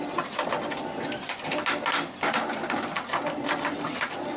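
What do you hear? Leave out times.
Screwdriver clicking against screws in a plastic solar street light housing, with tools and parts knocking on a glass tabletop.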